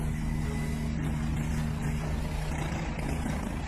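Eurocopter EC145 helicopter hovering close by, its main rotor and turbine engines running loudly and steadily, with a low steady hum under a fast rotor beat.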